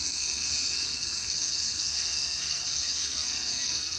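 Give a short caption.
Wheel trencher at work, heard through a TV speaker as a steady rushing hiss that starts abruptly.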